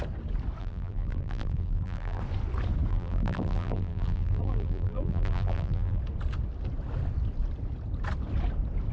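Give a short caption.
Wind buffeting the microphone on a small outrigger boat at sea, with a rough low rumble and irregular knocks and splashes of choppy water against the hull.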